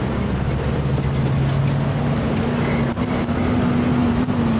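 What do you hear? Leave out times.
Road traffic heard up close from a bicycle: the engines of nearby cars running and revving, over a steady rush of road noise.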